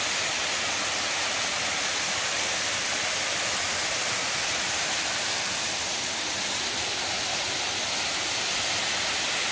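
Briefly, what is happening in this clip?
Waterfall spilling over a stone masonry dam.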